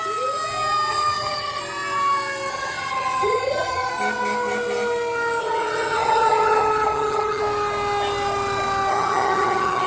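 Fire truck siren wailing. It winds up quickly and then falls slowly, again and again, with a rapid pulsing tone in the middle stretch.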